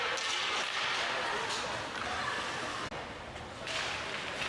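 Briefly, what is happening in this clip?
Ice hockey game heard from the stands of an indoor rink: skates scraping the ice, sticks and puck clacking and thuds against the boards, under the shouts and chatter of players and spectators.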